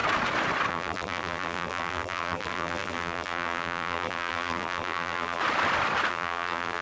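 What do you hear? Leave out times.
Steady, loud rushing noise of wind and road while riding a bike along a road.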